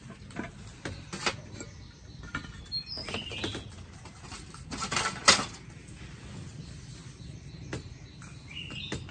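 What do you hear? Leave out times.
Scattered light clinks and taps of tableware as rice is served: bowls, spoons and a metal rice pot and its lid being handled.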